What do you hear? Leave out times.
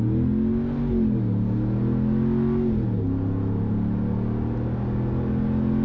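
Ram 1500's 5.7-litre Hemi V8 at wide-open throttle through an MBRP 3-inch cat-back exhaust with dual rear exits.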